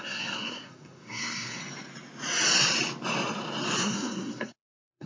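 A man sniffing and breathing heavily through his hands cupped over his nose and mouth, in several long, noisy breaths.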